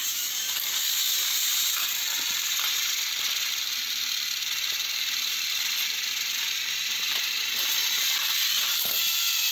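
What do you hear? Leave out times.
Small electric motors and plastic gearboxes of battery-powered Plarail-style toy trains whirring steadily with a wavering whine and gear clicking.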